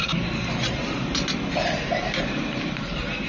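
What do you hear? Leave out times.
Scattered light clicks and taps of hand masonry work, a trowel on mud-mortared bricks and a metal arch form being handled, over a steady background hiss.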